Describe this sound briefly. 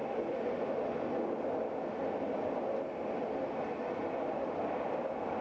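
Steady running noise of a passenger train heard from inside the carriage: an even rush of wheels on rail, with no distinct clicks or changes.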